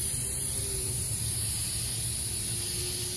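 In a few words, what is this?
spray can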